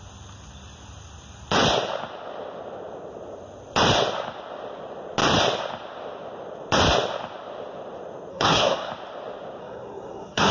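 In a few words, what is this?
rifle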